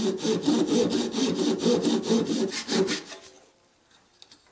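Fine-toothed hand saw cutting a shallow groove into a wooden bench dog clamped in a vise, in quick, rhythmic short strokes. The sawing stops about three seconds in.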